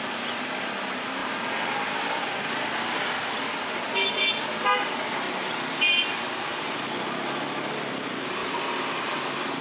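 Steady street traffic noise from passing cars and motorbikes, with a few short vehicle horn beeps about halfway through.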